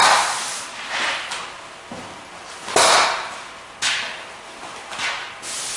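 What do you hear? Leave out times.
Paint spray rig applying primer.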